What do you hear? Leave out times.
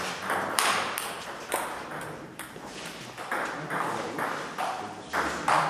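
Table-tennis play: a celluloid ball clicking off rubber bats and bouncing on a Cornilleau 540 table in quick, uneven clicks.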